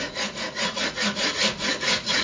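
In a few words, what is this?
hand saw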